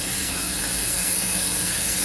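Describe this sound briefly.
Steady hiss with a faint low rumble as a 7mm scale (0 gauge) model goods train of open wagons is drawn along the track.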